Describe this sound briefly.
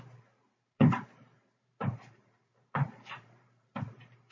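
Footsteps during butt-kick walks.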